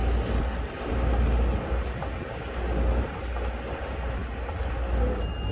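Komatsu mini crawler bulldozer's diesel engine running under load as it pushes sand with its blade, its steel tracks clanking.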